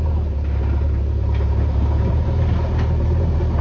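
Diesel engine of a backhoe loader running steadily, a deep continuous hum.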